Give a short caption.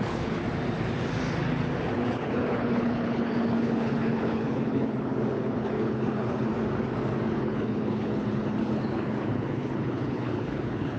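Road traffic passing: heavy lorry engines and motorbikes with tyre noise, engine notes slowly rising and falling as vehicles go by.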